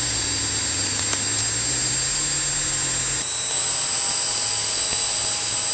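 Metal lathe running unloaded: a steady, faint high-pitched electrical whine over a low hum, the tone shifting slightly about halfway through, with one faint click.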